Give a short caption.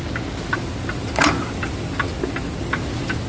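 Seth Thomas tambour mantel clock with an 89AL movement ticking steadily and faintly at an even beat.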